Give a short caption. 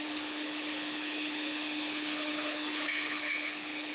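LH-5101-S CNC wood router working through an automatic tool change.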